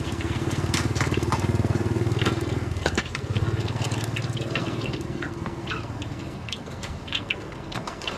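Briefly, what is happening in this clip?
Egg frying in hot oil in a wok.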